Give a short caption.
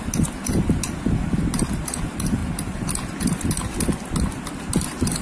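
Hand wire whisk beating Dalda vegetable shortening to a cream in a stainless steel bowl.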